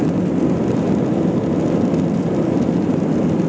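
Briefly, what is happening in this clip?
Airbus A320-232 cabin noise while taxiing onto the runway: a steady rumble of the IAE V2500 engines at low thrust and the cabin air, heard inside the cabin, with no rise in pitch or level.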